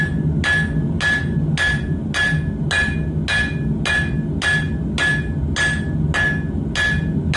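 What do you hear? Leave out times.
Hand hammer forging red-hot coil-spring steel on an anvil into a knife blade.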